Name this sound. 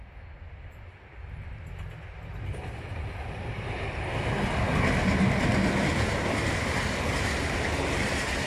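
freight train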